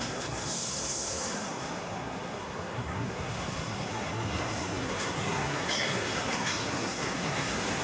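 Heavy highway traffic passing close by: a steady loud roar of truck engines and tyres on the road, with a brief hiss about half a second in.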